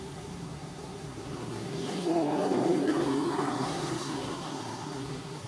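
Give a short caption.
A motor vehicle passing by.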